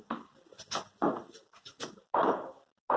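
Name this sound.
knocks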